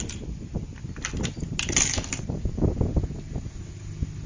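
Plastic wrapping on a pack of toy building blocks crinkling as it is handled, in two short bursts: one at the start and one about two seconds in. Low handling rumble and light clicks run underneath.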